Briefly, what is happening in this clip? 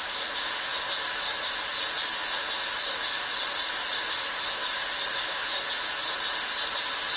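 Lego vibrating-lever engine with opposed double-acting pistons running fast on suction from a vacuum cleaner hose: a loud, steady rush of drawn air and motor noise, running smoothly with no knock.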